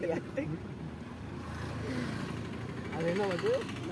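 A road vehicle passing, its noise swelling about two seconds in and fading, with a man's voice talking and laughing at the start and again near the end.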